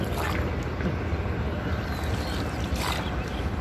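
Small wooden river boat being rowed: two short water splashes from the oar, about half a second in and again near the end, over a steady low rumble.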